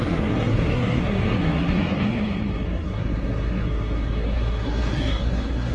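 Motor vehicle engine running steadily under road and wind noise; the sound turns lower and deeper about two and a half seconds in.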